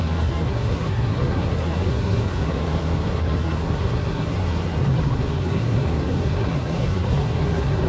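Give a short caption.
Robinson R44 helicopter in cruise flight, heard from on board: a steady drone of its six-cylinder piston engine and rotors holding one pitch.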